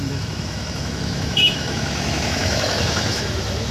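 A car driving past close by on a road, with a brief high horn toot about one and a half seconds in, the loudest moment.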